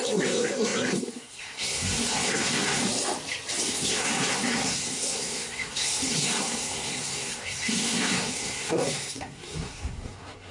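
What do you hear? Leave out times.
Bathroom sink tap running while water is splashed onto the face with the hands to rinse off a facial cleanser.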